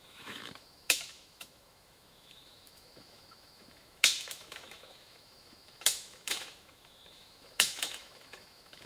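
Sharp cracks of woody branches being snapped or cut: five loud, short snaps at irregular intervals, two of them close together past the middle, with quieter twig crackles between.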